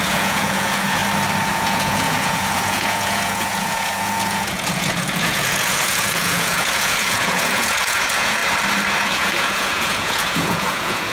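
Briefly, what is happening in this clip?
Prewar Lionel O gauge electric toy trains running on three-rail tinplate track: a steady rumble and clatter of metal wheels. A high steady whine comes and goes several times.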